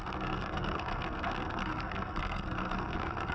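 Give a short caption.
Motorcycle engine running steadily at cruising speed, with wind rushing past the microphone.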